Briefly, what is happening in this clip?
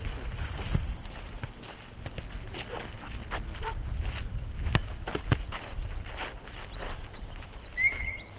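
Futnet rally: a ball kicked back and forth over the net and bouncing on the court, giving sharp, irregular knocks throughout, with players' voices calling in between.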